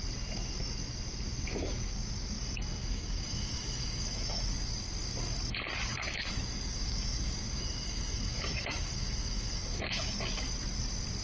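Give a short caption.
A night insect chorus makes a steady high trill, broken by scattered sharp, short crackles and clicks.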